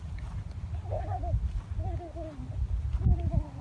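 A faint high voice calls out three or four short times, wavering in pitch, over a low rumble of wind on the microphone.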